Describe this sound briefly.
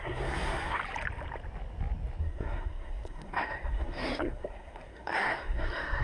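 Fish being emptied from a mesh keepnet back into a lake: irregular splashing and sloshing of water in several surges. Between them come a few sharp knocks and rustles as the wet net is handled.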